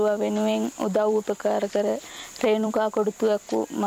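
A woman talking, over a steady, high-pitched drone of insects that runs on without a break.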